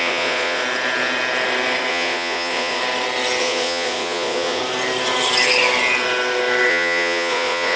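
Portable thickness planer running with a steady motor whine while a rough pallet-oak board feeds through, the cutterhead adding a rushing cutting noise that is strongest in the middle.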